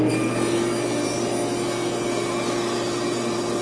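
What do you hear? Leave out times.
Table saw running and ripping a walnut board lengthwise, the blade cutting through the full thickness.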